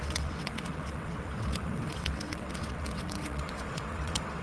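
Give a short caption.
Stickers and packaging being handled.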